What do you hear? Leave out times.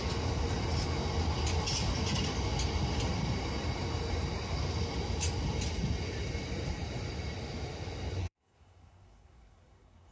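Freight train wagons rolling past: a steady heavy rumble of wheels on the rails with repeated clicks over the rail joints.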